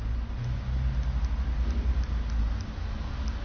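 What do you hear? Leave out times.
A low mechanical rumble, like a running engine, that shifts in pitch a few times, with faint light ticks scattered through it.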